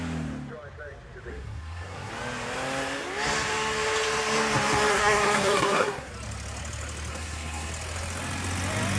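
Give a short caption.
Classic cars accelerating hard away from a start line one after another, each engine revving up with a steeply climbing pitch as it pulls away.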